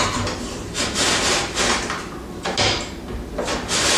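Zucchini in a plastic hand guard pushed back and forth across a mandoline slicer's julienne blade, shredding it lengthwise. There are about five scraping strokes, just under a second apart, with a sharp click near the end of the third second.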